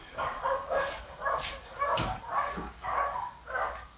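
A dog panting steadily, about two breaths a second, with a few faint crunches of debris underfoot.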